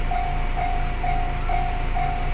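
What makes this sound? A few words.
crossing bell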